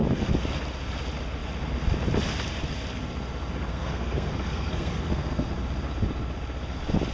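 Wind buffeting the microphone over the rush of sea water along a sailboat's hull, growing louder and gustier near the end.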